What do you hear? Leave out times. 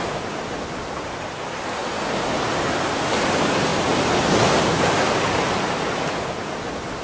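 Rushing water.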